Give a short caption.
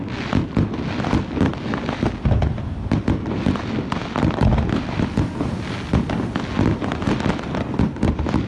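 Fireworks display.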